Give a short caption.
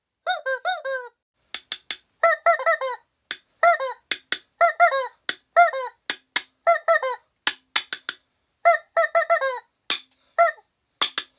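Rubber chicken squeeze toy squealing.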